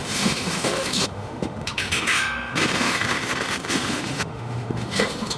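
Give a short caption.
Handling sounds at a stainless-steel fire pit.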